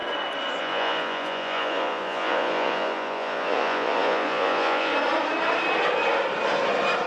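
Twin-engine Airbus A320-family jet airliner climbing out after takeoff: a steady jet roar with a thin high whine that slowly falls in pitch, growing slightly louder about halfway through.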